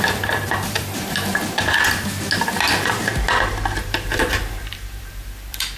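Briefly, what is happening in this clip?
Metal clicks, clinks and light knocks as a bipod is handled and clamped onto the forend rail of a Sako TRG M10 rifle, several clicks with a brief metallic ring. The clicks come in irregular clusters.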